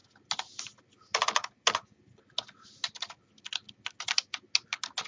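Typing on a computer keyboard: a run of irregular key clicks, bunched more densely about one to one and a half seconds in.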